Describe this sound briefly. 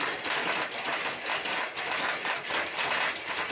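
Small geared electric motor turning a crank and linkage rod that drives a cart axle, giving a continuous run of ratcheting clicks and mechanical clatter.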